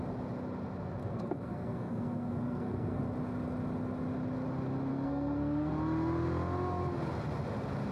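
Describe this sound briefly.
Corvette Z06's supercharged 6.2-litre V8 pulling at mid revs on track, heard from inside the car with tyre and wind noise.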